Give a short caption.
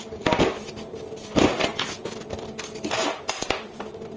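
MIG welder tack-welding steel box section.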